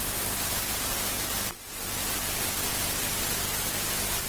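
Steady static hiss from an old camcorder recording, broken about one and a half seconds in by a brief sudden dip where the footage cuts.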